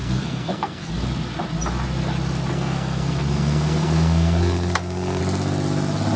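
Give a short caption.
Off-road race vehicle's engine revving hard and easing off again and again while it crawls over rock, its pitch rising and falling in bursts. Now and then a sharp knock from the chassis or tyres striking rock.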